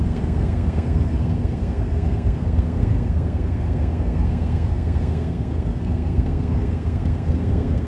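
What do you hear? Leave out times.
Car driving at a steady speed: a continuous low rumble of engine and tyres on the road, with a faint steady hum.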